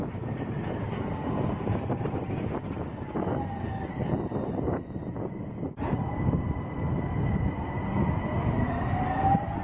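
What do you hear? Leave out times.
A driverless Copenhagen Metro electric train running on steel rails, passing close by: a rumble of wheels on track with a whine whose pitch slides, falling as it goes by and rising again later on.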